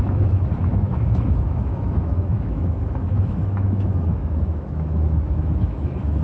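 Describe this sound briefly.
A car driving slowly, its engine and tyres making a steady low rumble with a few faint ticks.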